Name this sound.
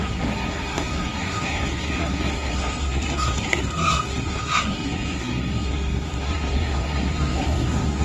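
truck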